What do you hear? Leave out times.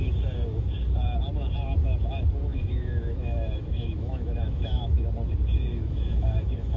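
Steady low road and engine noise inside a moving car, with indistinct voices talking throughout.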